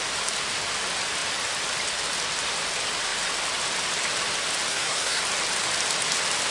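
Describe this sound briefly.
Steady rain falling, an unbroken hiss of drops from a background rain recording.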